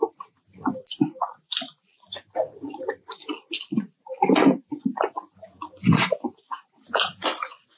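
Close-miked chewing and biting of crispy fried chicken. Irregular wet smacking is broken by sharp crunches, with a few louder bites from about halfway through.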